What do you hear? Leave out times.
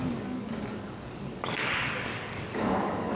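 Carom billiard balls in play.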